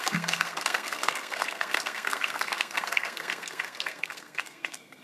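Crowd applauding, many hands clapping, dying away near the end.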